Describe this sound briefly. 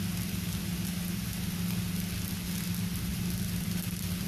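A crepe sizzling and crackling softly in a hot oiled frying pan, over a steady low hum.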